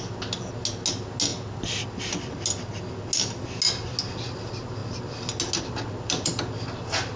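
Scattered sharp metal clicks and clinks as a T-handle chuck key is handled and fitted into the jaw screws of a lathe's four-jaw chuck, with the clamped workpiece and bar stock knocking against the jaws. A low steady hum runs underneath.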